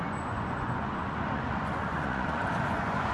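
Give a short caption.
Steady road traffic noise from passing cars.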